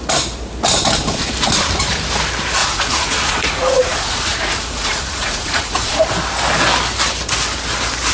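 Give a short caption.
Sponge wiping a glass-ceramic stovetop.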